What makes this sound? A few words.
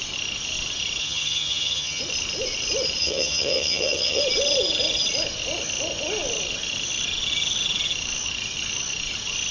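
night chorus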